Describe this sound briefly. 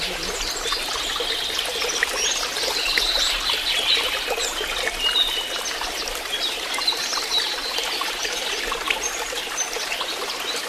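Water trickling steadily, with small birds chirping busily over it.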